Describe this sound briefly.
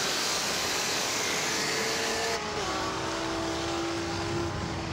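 Corvette V8 engines at full throttle in a roll race. The pitch climbs through the gears.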